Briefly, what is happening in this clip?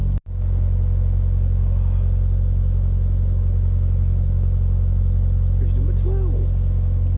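Narrowboat's diesel engine running steadily at cruising speed, a loud, even low drone.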